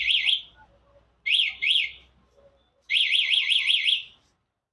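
HJG remote centre-lock motorcycle alarm siren chirping: two quick up-and-down chirps, two more about a second later, then a run of about six rapid warbling sweeps.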